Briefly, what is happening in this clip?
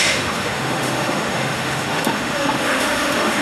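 Steady buzzing of insects in the background.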